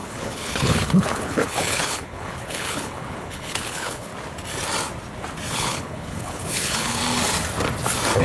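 Black pig rooting with its snout in dry dirt and leaf litter: scattered scraping, rustling and snuffling noises, with a short louder low sound near the end.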